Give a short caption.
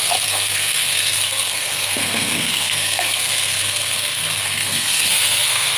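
Ground spice paste and crushed garlic sizzling steadily in hot oil in a wok, stirred with a spatula, with a few light spatula taps.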